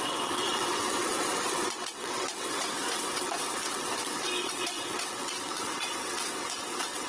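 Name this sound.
spatula on griddle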